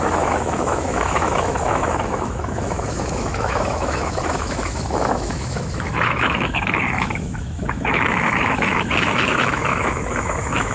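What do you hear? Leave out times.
Vehicle driving along a winding road: steady engine and road noise.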